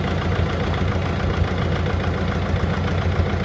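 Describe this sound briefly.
Farm tractor engine running steadily at close range, heard from on board the machine, with a fast, even firing rhythm.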